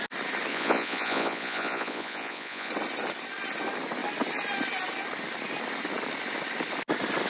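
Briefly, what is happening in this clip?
Handheld rotary tool with a small burr grinding inside a Yamaha RX135 two-stroke cylinder in repeated short bursts, cutting an extra intake port.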